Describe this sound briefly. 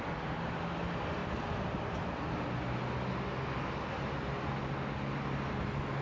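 Steady wash of distant road traffic from a busy highway below, with a low hum underneath that shifts in pitch a few times.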